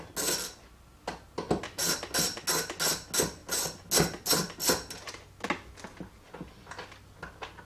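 Hand socket ratchet on a long extension clicking in quick runs as a center-console bolt is loosened. Two dense stretches of clicking give way to fainter, sparser clicks in the last few seconds.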